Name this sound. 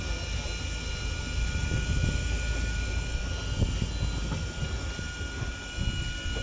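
boat engine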